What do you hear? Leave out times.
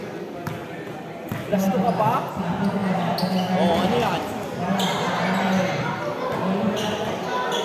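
A basketball being dribbled and bounced on a concrete court during play.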